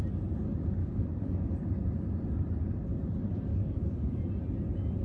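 Jet airliner rolling along the runway, heard from inside the cabin: a steady, loud, low rumble of engines and wheels.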